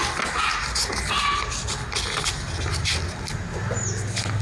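Sheet of A4 paper rustling and crinkling as it is folded and creased by hand against a tabletop, in scattered short crackles and taps.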